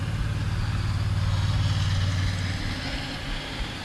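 Low, steady engine hum that fades away about three seconds in.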